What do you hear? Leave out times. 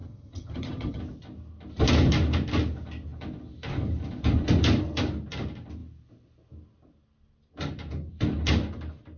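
Glass shower enclosure's door panels and frame being handled.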